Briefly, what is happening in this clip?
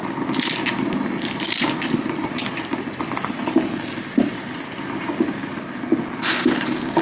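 Kitchen cooking sounds.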